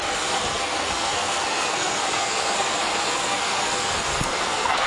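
Boeing 777-200 auxiliary power unit (APU) running steadily, heard from the cockpit as a constant rushing noise with a steady whine. A few sharp handling clicks come near the end.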